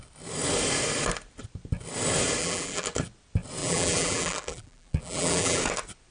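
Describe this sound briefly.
Plastic knife cutting through packed kinetic sand: about fourteen slow slices, each a gritty, crunchy hiss of the blade pushing through the sand, most ending in a sharp click.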